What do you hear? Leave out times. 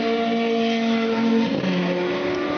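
High-performance supercar engines running hard on a race circuit.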